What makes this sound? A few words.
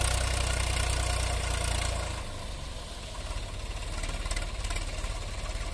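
tractor engine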